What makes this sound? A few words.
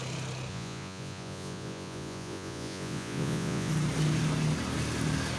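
motorcycle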